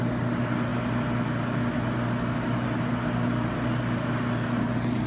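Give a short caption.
Steady low hum of an idling car, heard from inside the cabin.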